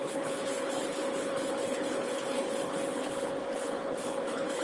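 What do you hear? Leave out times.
Spray booth fans running with a steady hum, and an aerosol spray-paint can hissing in repeated short bursts as blue paint is sprayed onto a model truck body.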